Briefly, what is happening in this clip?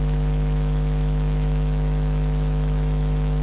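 Steady electrical mains hum, a low drone with buzzing overtones and a hiss over it.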